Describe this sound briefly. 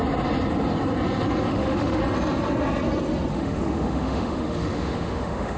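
Boeing 737-700 airliner's CFM56-7B turbofan engines passing low on approach with gear down: a steady jet rumble that fades gradually as it moves away.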